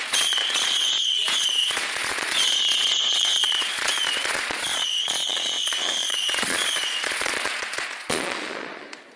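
A consumer firework cake firing shot after shot, with dense crackling and repeated high whistles each lasting up to about a second. A sharp loud bang comes about eight seconds in, and then the noise dies away.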